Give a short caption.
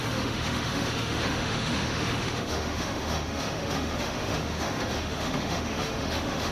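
Farm tractor engines running steadily with a silage elevator conveyor carrying chopped corn silage up onto the pile.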